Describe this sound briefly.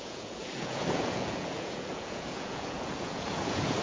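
Ocean surf.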